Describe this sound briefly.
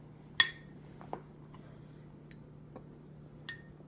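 Metal spoon clinking against a glass bowl while scooping out chopped fruit. A handful of sharp, ringing clinks.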